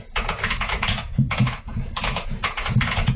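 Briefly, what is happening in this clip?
Fast, continuous typing on a custom hot-swap mechanical keyboard, a YMDK Wings Arisu-layout board with Akko Jelly Black linear switches and Akko Neon keycaps.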